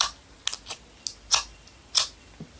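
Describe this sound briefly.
Slime being kneaded and squeezed by hand, giving sharp sticky clicks and pops at irregular intervals.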